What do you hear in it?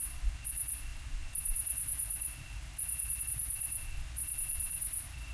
They Respond
Recorded about 10-20 Meters from sound source i guess. There are normal mid-range-crickets in there, too, but the hi-freq ones (Eneopterinae) were especially loud tonight, probably announcing an impending major sunflare.
Make sure to check out the -55cent downpitched version of this recording.
Chirp, Field-Recording, Grillen, Stereo, High-Frequency, 2021, Crickets, Grille, Atmosphere, Data-Sequence, Zirpen, Hi-Res, Sunflare, Alien, Signal, Germany